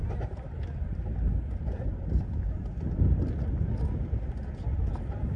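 Wind buffeting the microphone with a gusting low rumble, over the voices of people talking nearby and light ticking footsteps on a wooden boardwalk.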